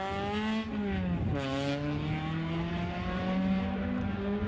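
Peugeot 206 rally car's engine revving hard under acceleration. The pitch climbs, drops sharply about one and a half seconds in at a gear change, then climbs again and holds high.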